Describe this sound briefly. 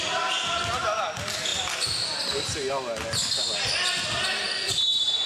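A basketball bouncing on a hardwood gym floor amid players' voices and calls, echoing in a large hall.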